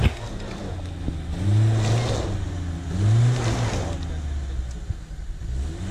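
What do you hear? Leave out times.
Lada Niva's engine revving hard and dropping back several times.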